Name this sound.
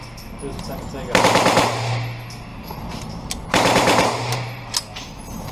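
machine gun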